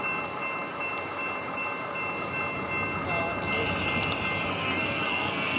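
Approaching freight train led by two Norfolk Southern GE C44-9W diesel locomotives: a steady rumble that slowly grows louder, with the lead locomotive's air horn starting just before the end.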